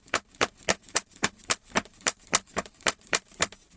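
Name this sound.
tapping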